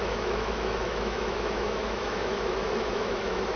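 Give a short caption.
A crowd of honeybees humming steadily at a hive entrance, as a dense stream of bees walks into the hive.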